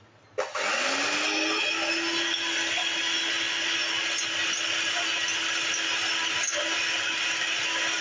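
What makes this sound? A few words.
hand mixer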